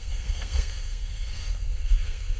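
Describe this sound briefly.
Wind rumbling on a moving action camera's microphone while snowboarding downhill.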